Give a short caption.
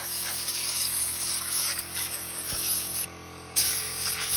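Compressed-air blow gun hissing in long, uneven blasts as it blows dust out of a TV's circuit boards and chassis.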